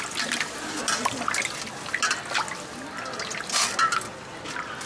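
Water splashing and dripping in a metal bowl as hands wash pieces of cut olive barb fish, with irregular sharp splashes.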